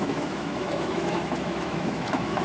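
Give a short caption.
1942 Dodge WC21 weapons carrier's flathead straight-six engine running steadily under load as the truck drives slowly over rough ground, with the body rattling.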